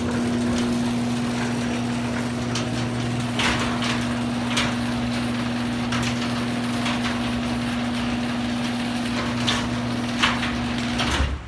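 Genie garage door opener running with a steady hum as it lowers a sectional garage door, with occasional clicks as the door travels down its tracks. The motor stops suddenly about eleven seconds in, when the door is fully closed. The door closes all the way because the safety sensors are unblocked.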